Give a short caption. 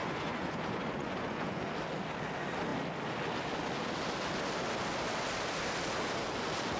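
Roller coaster train running at speed on its track, heard from the front seat: the wheels rumble and the air rushes past the microphone.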